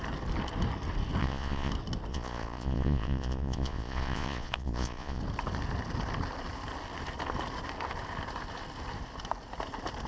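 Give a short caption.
Mountain bike rolling down a dirt singletrack: steady tyre noise on loose dirt and gravel, with rattling clicks and knocks from the bike over bumps.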